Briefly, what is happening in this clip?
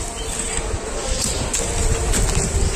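Dry soil crunching and scraping as it is dug with a long-handled hoe and pressed down by hand, with scattered sharp knocks.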